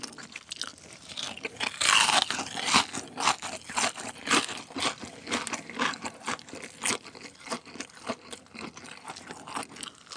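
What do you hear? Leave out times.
Close-miked crunching and chewing of a deep-fried breaded pork cutlet roll, crisp crunches coming thick and fast.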